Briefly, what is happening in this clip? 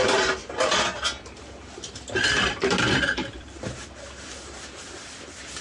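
Spoons and chopsticks clinking and scraping against bowls and dishes during a meal.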